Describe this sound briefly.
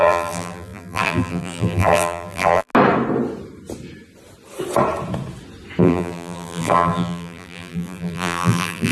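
Kitchen knife chopping food on a wooden cutting board.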